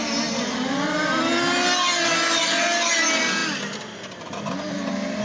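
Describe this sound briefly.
Several radio-controlled touring cars with small two-stroke engines racing together, their engines rising and falling in pitch as they accelerate, lift off and rev again.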